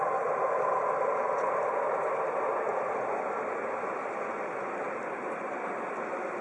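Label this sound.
vehicle engine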